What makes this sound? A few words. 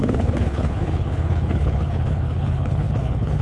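dirt bike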